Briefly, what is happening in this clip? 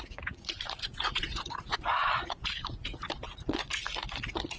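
Wet chewing and sucking of braised beef bone marrow, eaten from the bone, with many small sticky mouth clicks that go on without pause.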